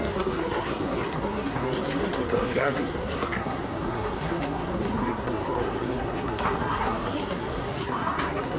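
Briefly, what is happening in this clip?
Steady river water and wind noise around a small boat while a big fish is played on a rod, with faint voices now and then and scattered light clicks.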